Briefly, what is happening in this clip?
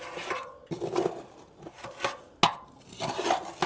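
Flat metal ash tool scraping and stirring wet ash mixed with clay oil-dry absorbent across the steel floor of a fire pit, in irregular short strokes with gritty scrapes and metal clinks.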